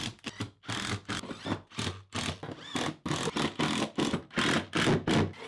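Cordless impact driver running in many short bursts with gaps between them, driving screws with washers through foam backer board into wood studs. A rising whine comes as the motor spins up on some screws.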